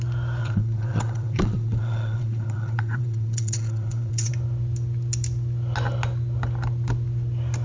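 Light clicks and scrapes of hand tools against a small electric motor's metal housing as it is handled and a long screw is worked loose, with one sharper knock about one and a half seconds in. A steady low hum runs underneath.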